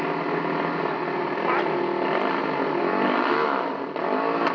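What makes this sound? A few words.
motorcycle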